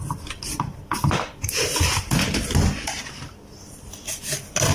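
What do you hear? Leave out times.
Screwdriver tightening screws in the plastic rear terminal housing of a steam iron, with irregular clicks, scrapes and light knocks of metal on plastic.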